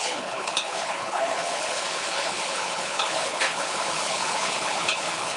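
Pad Thai noodles sizzling in a large metal wok as they are tossed and stirred, with a few sharp clicks of the metal spatula and tongs against the wok.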